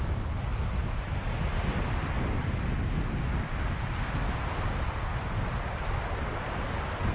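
Sea surf washing steadily over a sand and pebble beach, with wind buffeting the microphone as a heavy low rumble underneath.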